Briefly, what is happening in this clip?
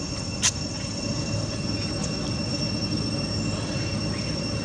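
Outdoor ambience: a steady high-pitched whine held on one pitch.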